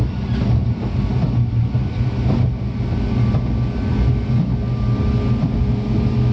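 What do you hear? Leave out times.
103 series electric train running, heard from inside the car: a steady rumble with a motor and gear whine that rises slowly in pitch, and the clack of the wheels over rail joints.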